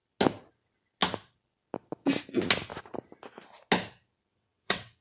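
An egg being tapped against a hard edge to crack it: several short, sharp taps at irregular intervals, a few in quick succession near the middle.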